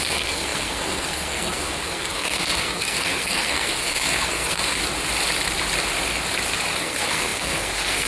Fuxing Rd., 福興村 - Waterwheel
Waterwheel, Traffic Sound
Hualien County, Taiwan, 28 August 2014, ~08:00